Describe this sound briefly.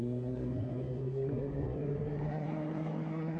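Triumph Speed Triple 1050's 1050 cc inline three-cylinder engine running under way, heard from the bike itself.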